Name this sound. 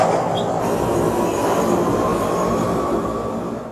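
subway train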